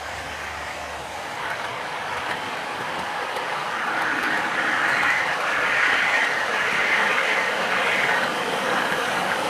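Model train running on the track: the whirr of the locomotive's motor and the rattle of wheels over the rails, growing louder from about four seconds in as the locomotive and its parcels vans pass close by.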